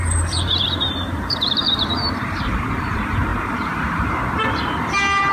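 Outdoor street ambience: a steady low traffic rumble, small birds chirping during the first couple of seconds, and a short horn-like toot about five seconds in.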